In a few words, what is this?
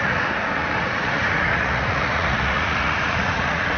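airplane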